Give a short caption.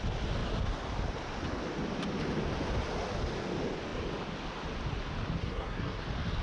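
Ocean surf washing against a rock breakwater, with wind buffeting the microphone in irregular low rumbles.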